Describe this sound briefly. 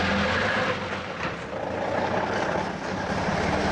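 Star tanker truck's diesel engine pulling away and driving past close by.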